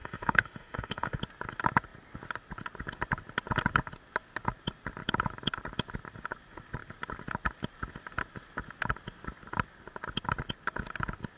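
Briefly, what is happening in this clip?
Bicycle-mounted camera rattling and knocking in its mount from road vibration while riding, a constant irregular clatter of clicks over a steady hum.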